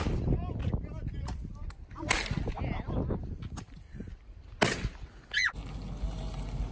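Firecrackers going off: three sharp bangs, each two to three seconds apart, over a steady low rumble.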